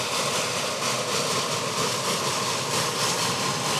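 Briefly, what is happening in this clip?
Narrow-gauge geared steam locomotive and its train approaching, growing steadily louder.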